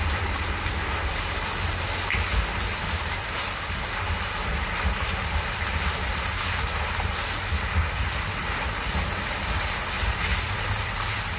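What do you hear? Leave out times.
Steady wind on the microphone: a low rumble under a constant rushing hiss, with a few faint ticks.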